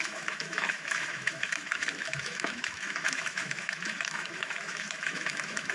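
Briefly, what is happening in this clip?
Underwater sound picked up by a GoPro in a dive housing: a steady crackle of sharp clicks over a faint hiss.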